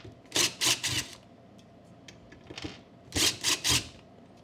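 DeWalt 20V cordless driver running in short bursts, backing out the loosely fastened screws of a small engine's sheet-metal breather cover plate. Two groups of about three quick whirs, one about half a second in and one near the end.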